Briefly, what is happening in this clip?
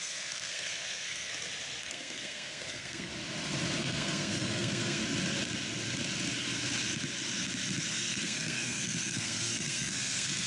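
N-gauge model electric trains of a JR 485 series and an E653 series running along model track: the steady whir of the motors and the rolling rattle of the small wheels on the rails, with a low hum.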